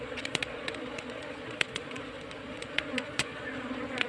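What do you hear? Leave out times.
Honey bees from a wild colony swarming and buzzing steadily around a smoked nest in the ground, with many short sharp ticks scattered through the buzz.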